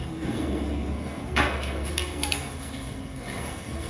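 Spoons and dishes clinking during a meal: a few sharp clinks, the loudest about one and a half seconds in, over a low background.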